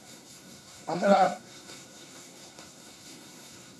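A whiteboard eraser wiping marker off a whiteboard in quiet, repeated rubbing strokes.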